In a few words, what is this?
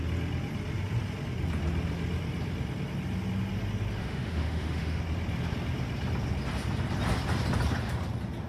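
bus engine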